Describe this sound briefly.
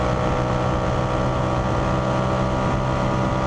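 Racing kart engine heard onboard under hard acceleration.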